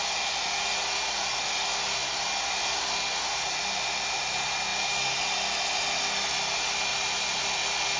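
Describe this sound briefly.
Hand-held hair dryer running steadily, a rush of blown air with a thin high whine over it, drying wet watercolour paint on paper.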